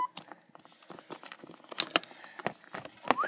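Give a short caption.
A censor bleep.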